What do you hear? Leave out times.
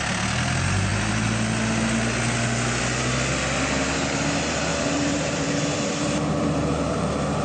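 Case 580 Super M Series II backhoe's four-cylinder turbo diesel engine running.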